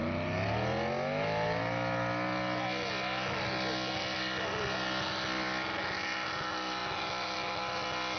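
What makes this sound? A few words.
tractor engine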